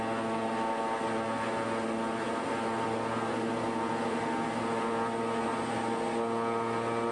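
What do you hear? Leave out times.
Twin Pratt & Whitney PT6A-65AR turboprop engines of a Shorts SD360 running on the ground, heard inside the cockpit: a steady drone with several pitched tones. One engine is set for its flight idle torque check, its five-bladed propeller brought up to about 1450 rpm while the other stays near 970 rpm.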